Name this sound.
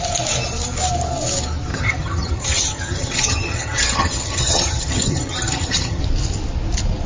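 rooster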